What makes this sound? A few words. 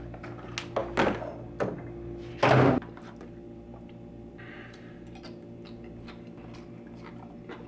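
microwave oven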